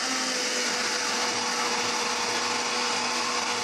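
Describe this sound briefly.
Countertop kitchen blender running steadily at one speed, puréeing a thick mix of onion, garlic and honey.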